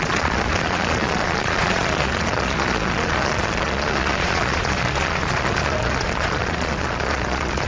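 Spectators clapping and cheering steadily as rowing crews race past, a dense spatter of claps.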